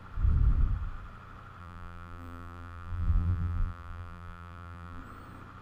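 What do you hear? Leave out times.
A person breathing close to a microphone.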